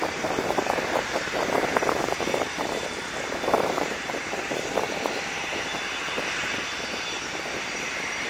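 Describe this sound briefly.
Jet engines of a small twin-engine business jet rolling along the runway: a steady hissing whine over a low rumble.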